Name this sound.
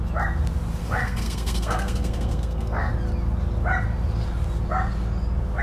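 dog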